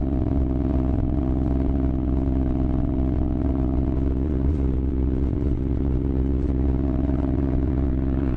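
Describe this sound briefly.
Royal Enfield Continental GT 650's parallel-twin engine and exhaust running at a steady cruising speed, its pitch holding nearly constant.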